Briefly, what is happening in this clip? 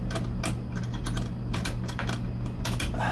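Irregular small clicks and taps of a hex key working the set screw in the base of a chrome car side mirror, metal ticking on metal.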